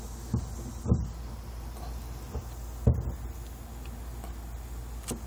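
A few sharp clicks and taps as needle-nose pliers grip and bend a cotter pin through a steel clevis pin on a clevis hook, the loudest about half a second in and about two and a half seconds in. A steady low rumble runs underneath.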